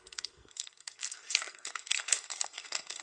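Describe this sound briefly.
Foil wrapper of a Yu-Gi-Oh! booster pack crinkling and tearing as it is ripped open.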